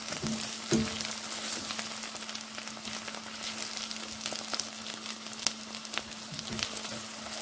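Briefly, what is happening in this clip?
Chopped onions sizzling as they fry in hot olive oil in a pan, with the spoon clicking and scraping against the pan as they are stirred.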